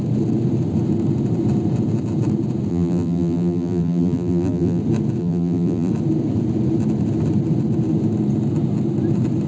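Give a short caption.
Steady cabin noise inside a Boeing 777-300ER in flight: the even, low drone of its engines and the airflow past the fuselage, with no change in level.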